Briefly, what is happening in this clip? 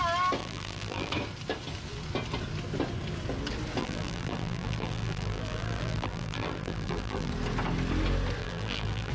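Egg fried rice sizzling in two iron woks over high gas flames, with metal wok ladles scraping and clanking against the pans over and over as the rice is tossed.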